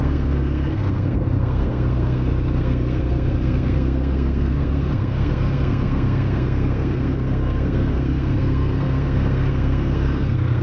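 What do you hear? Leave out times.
Suzuki LT-Z250 sport quad's single-cylinder four-stroke engine running hard while being ridden. The engine note climbs and falls back several times as the rider accelerates and eases off.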